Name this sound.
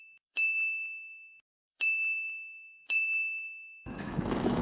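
chime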